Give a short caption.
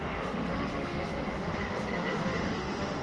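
A jet airliner passing overhead, its engine noise with a faint whine that slowly falls in pitch, over the steady murmur of a large ballpark crowd.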